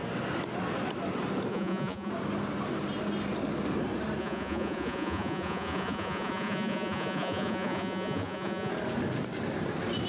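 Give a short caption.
Steady street traffic and vehicle engine noise, with sharp knocks of a knife chopping fish on a wooden block.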